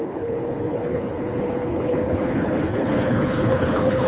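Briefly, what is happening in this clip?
EP09 electric locomotive hauling a passenger train as it gathers speed and passes close by: a steady whine that climbs slowly in pitch, over a rumble and hiss of wheels on the rails that grow steadily louder.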